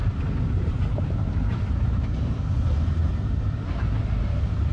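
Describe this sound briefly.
Low, steady engine rumble of four-wheel-drive vehicles creeping over rock ledges at crawling speed.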